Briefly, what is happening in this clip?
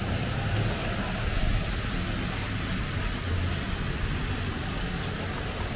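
Downtown street traffic in the rain.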